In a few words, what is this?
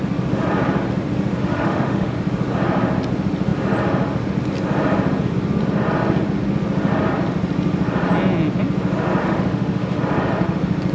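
engine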